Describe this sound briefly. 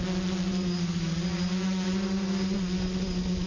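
Multicopter electric motors and propellers buzzing steadily in flight, heard from the camera mounted on the copter, with wind rushing over the microphone.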